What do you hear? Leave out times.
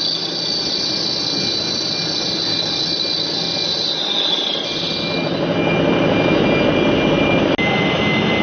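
End mill in a Bridgeport milling machine cutting into a steel trepanning-tool body, a continuous machining noise with steady high ringing tones.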